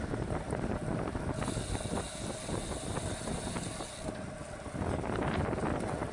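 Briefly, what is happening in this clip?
Wind rushing over a bicycle-mounted camera's microphone, with road-bike tyre and drivetrain noise.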